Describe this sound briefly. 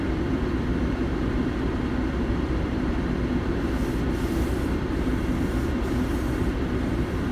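Steady low rumble and hum inside a car's cabin, with the car stopped in traffic and its engine idling. A few faint hisses come and go.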